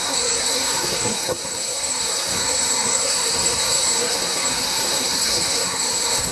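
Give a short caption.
Jets Munt 200 model jet turbine in an RC F-15 Eagle running steadily at idle, a high whine over a lower hum.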